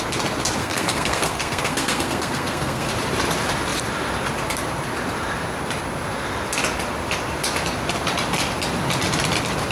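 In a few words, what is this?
pigeon wings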